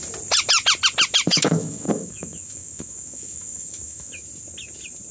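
Indian ringneck parakeet chick giving a quick run of about nine loud, harsh calls over about a second, followed by a few faint chirps near the end.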